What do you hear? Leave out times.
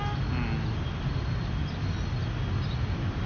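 Steady street traffic with motorbikes passing close by on a busy city road.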